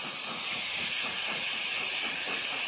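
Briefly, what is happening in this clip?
GWR King-class four-cylinder 4-6-0 steam locomotive 6023 King Edward II working a train, heard from a carriage window.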